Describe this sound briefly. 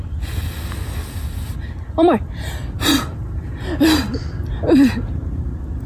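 A person blowing hard on a dandelion seed head: several long breathy puffs of air.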